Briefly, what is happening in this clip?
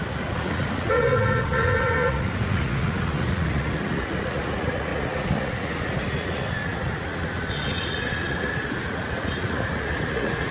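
Busy street traffic: a steady rumble of motorbike engines and road noise.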